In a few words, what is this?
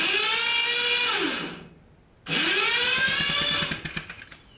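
electric motor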